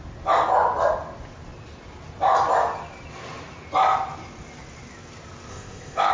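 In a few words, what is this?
animal call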